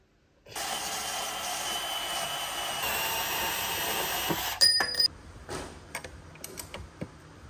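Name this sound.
power tool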